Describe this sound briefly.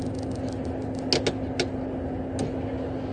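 Steady low hum of a Volvo truck running in slow traffic, heard from inside the cab.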